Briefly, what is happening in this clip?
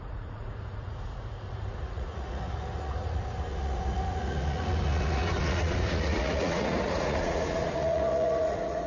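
A pair of diesel locomotives running light through a station.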